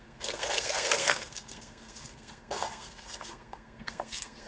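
Plastic protective sleeve rustling and crinkling as a laptop is slid out of it, in a longer stretch over the first second and a half and a shorter rustle near the middle, with small crackles between.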